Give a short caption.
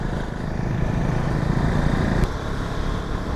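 KTM RC390's single-cylinder engine running steadily while riding, heard on board the bike.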